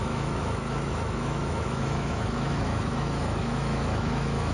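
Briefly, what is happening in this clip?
Single-stage gas snowblower's small engine running steadily, its rubber-paddle auger engaged and spinning.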